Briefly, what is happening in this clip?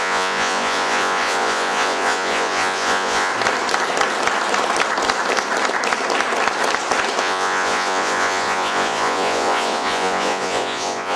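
Small audience applauding.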